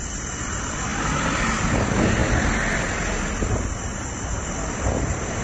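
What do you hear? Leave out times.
A passing motor vehicle.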